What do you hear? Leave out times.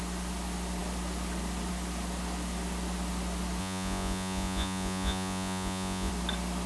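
Steady low electrical mains hum, with a few faint ticks scattered irregularly through it.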